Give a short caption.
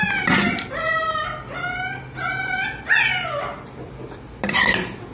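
A dog whining and yelping.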